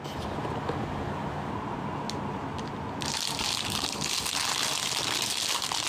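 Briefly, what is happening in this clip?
Clear plastic wrapping crinkling in the hands as a plastic soft-serve mold is unwrapped.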